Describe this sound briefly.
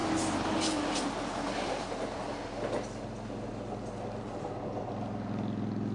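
Class 175 Coradia diesel multiple unit passing: a steady diesel engine drone that shifts in pitch.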